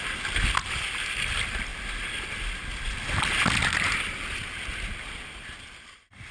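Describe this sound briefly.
Rushing whitewater heard from a camera on a kayak's deck as the boat runs a creek's small drops and rapids. Sharp splashes and knocks from paddle strokes and water hitting the boat and camera come through it.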